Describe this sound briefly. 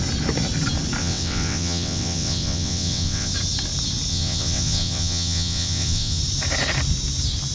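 Scale RC rock crawler creeping over tree roots.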